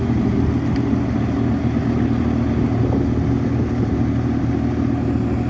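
Four-wheel-drive tractor's diesel engine running steadily under load, driving a rotary bund-former that forms paddy-field bunds.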